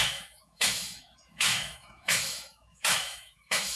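Hands slapping against the thighs in a steady rhythm as a Tai Chi warm-up, six slaps a little under a second apart, each with a short fading rush.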